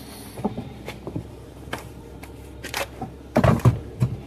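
Handling noises of a battery charger being plugged in: scattered light clicks and taps, then a louder cluster of knocks and rattles a little over three seconds in.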